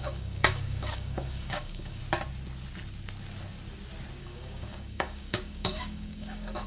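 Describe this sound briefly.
Metal spatula scraping and knocking against a wok, in quick irregular strokes, as pounded chili, garlic and shallot paste is stir-fried in oil, with a light sizzle underneath.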